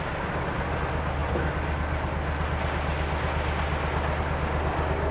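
Diesel engine of a Hino Profia heavy truck running steadily at low revs, heard from inside the cab, over an even hiss of heavy rain.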